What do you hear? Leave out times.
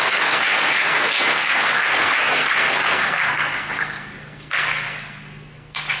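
Audience applauding.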